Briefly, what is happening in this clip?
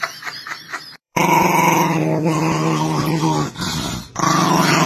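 Small chihuahua growling in two long, steady stretches with a short break between them, heard while it bares its teeth. Before it comes a quick run of short high-pitched chirps.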